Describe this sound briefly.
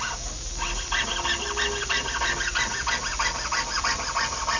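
Jeweller's saw cutting a thin metal sheet on a wooden bench pin: rapid back-and-forth strokes of the fine blade, rasping with a squeal. The sawing breaks off briefly a few times.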